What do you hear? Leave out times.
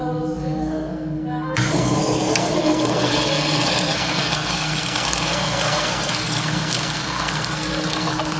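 Kohler Branham urinal flushing through its chrome flushometer valve.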